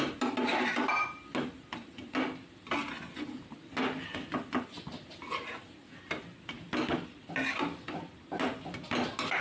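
Steel spatula scraping under and tapping on a flat griddle (tawa) as cashew patties are flipped over one by one: a run of irregular scrapes and taps with short gaps between them.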